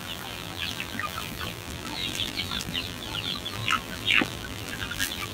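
A flock of young chickens, about two and a half months old, peeping and chirping faintly in many short, high, falling calls that overlap. One louder call comes a little after three and a half seconds in.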